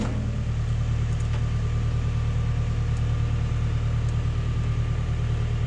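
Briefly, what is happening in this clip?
Engine of a hydraulic grapple loader running steadily at a low hum while it lifts a truck cab, with sharp metal clanks.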